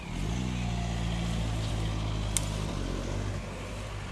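A car engine running close by: its low hum comes in about half a second in, dips slightly in pitch and then holds steady. A single brief click about halfway through.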